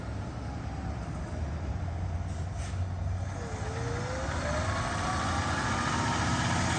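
A fire engine's diesel engine running as the truck drives closer, growing slowly louder, with a whine that rises steadily in pitch from about three and a half seconds in as it picks up speed.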